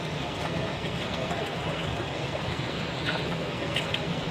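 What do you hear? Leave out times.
Stream water running and trickling over stones, a steady rushing.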